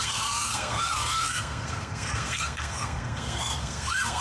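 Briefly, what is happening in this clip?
Racing quadcopter with Cannonball 2406 2020kv brushless motors on a 6S pack, whining as it flies the gate course.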